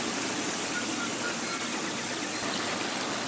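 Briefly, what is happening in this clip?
A small micro-hydro generator of about half a kilowatt spinning very fast in a stream, over a steady rush of water.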